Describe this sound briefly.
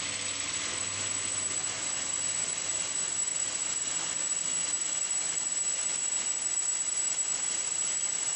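Large heavy-duty Raghbir engine lathe turning a big metal workpiece, its drive and the cutting tool giving a loud, steady machine noise as the tool peels curled chips off the job.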